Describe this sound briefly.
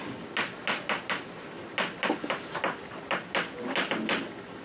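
Chalk writing on a blackboard: an irregular series of short, sharp taps and scratches as the chalk strikes and moves across the board.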